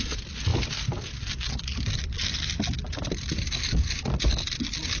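A hooked bass being fought and reeled in to the boat: splashing and crackling water with scattered knocks, and a few low thumps about half a second in and again around three and a half seconds in.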